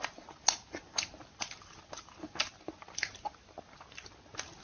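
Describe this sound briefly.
Close-miked chewing and crunching of mouthfuls of stir-fried chicken organs and rice.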